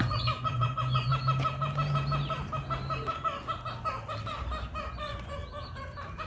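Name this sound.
bird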